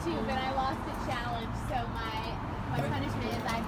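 People talking at a sidewalk table, with road traffic running underneath as a steady low rumble.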